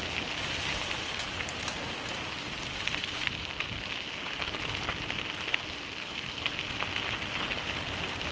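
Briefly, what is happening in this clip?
Tyres rolling over a loose gravel road.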